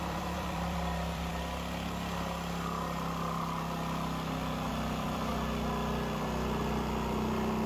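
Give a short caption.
Handheld power saw cutting through old barn-board wall boards.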